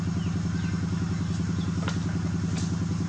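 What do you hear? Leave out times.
A small engine running steadily at idle: a loud, even low hum with a fast pulse. A few faint short high chirps sound over it.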